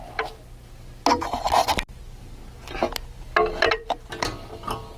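Handling noise as sheets of grip tape are shifted and tools are picked up from a tabletop, with a few sharp knocks and clatters. The loudest come about a second and a quarter in, again near two seconds, and as a quick cluster at about three and a half seconds.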